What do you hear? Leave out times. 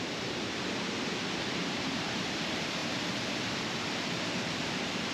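An 82-foot waterfall pouring into a plunge pool: a steady, even rush of falling water.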